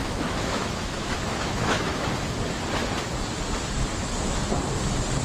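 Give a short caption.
Wind buffeting the microphone: a steady rushing noise with a few gusts.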